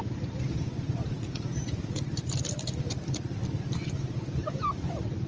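Grey francolin foraging on dry soil: short pecking and scratching clicks, bunched about two to three seconds in, with a few faint, short descending chirps, over a low steady rumble.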